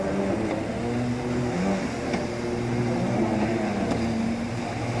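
Jet ski engines running on the water, their pitch rising and falling as a stand-up jet ski and a sit-down personal watercraft ride past.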